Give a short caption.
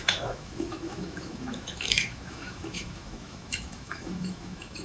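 Soft wet mouth sounds of eating a jelly squeezed from a stick sachet: a few scattered small clicks and squishes as it is chewed.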